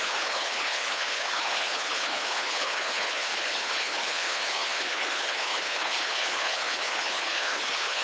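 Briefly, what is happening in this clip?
Waterfall rushing steadily.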